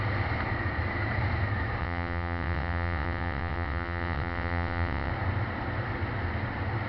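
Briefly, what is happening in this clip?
Steady running noise of a vehicle driving along a road: a constant low hum with road and wind noise on the microphone.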